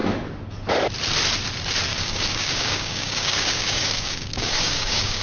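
Thin plastic carrier bag rustling and crinkling as it is pulled open and off a cardboard food box, after a single knock about half a second in.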